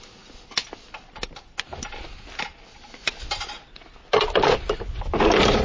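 A few sharp metallic clicks and small taps, then two long rasping strokes near the end: a farrier's rasp filing a horse's hoof.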